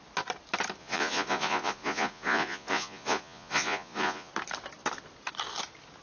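Oysters in the shell being moved with metal tongs from a pot into a stainless steel tray: irregular clacks and clatters of shell on shell and on the metal tray, stopping near the end.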